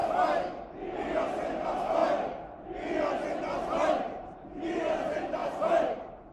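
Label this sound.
crowd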